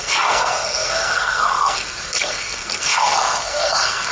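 A steel spatula stirring masala-coated chicken frying in a hot kadai, the food sizzling, in two long scraping sweeps about three seconds apart, with a few light clicks of the spatula against the pan.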